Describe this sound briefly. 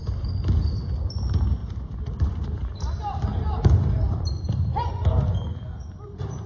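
A basketball bouncing repeatedly on a hardwood gym floor during play, with short high squeaks of sneakers on the court and indistinct calls from players and onlookers.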